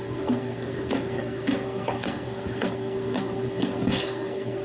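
Fluffy slime being poked, giving small soft clicks about twice a second at a slightly uneven pace, over a faint steady electrical hum.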